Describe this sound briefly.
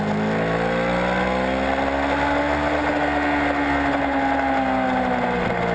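Kawasaki Ninja 650's parallel-twin engine at speed on a race track, its revs climbing and falling several times as the rider accelerates out of corners and backs off into them.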